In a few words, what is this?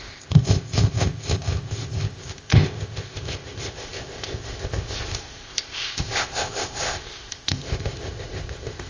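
ink brayer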